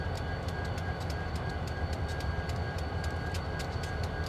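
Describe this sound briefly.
Diesel locomotives running steadily: a deep, even rumble with a thin steady whine over it and frequent light clicks.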